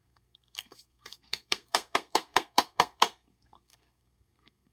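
A person chewing a crunchy potato chip with the mouth: a quick, even run of about a dozen crisp crunches over two and a half seconds, starting about a second in.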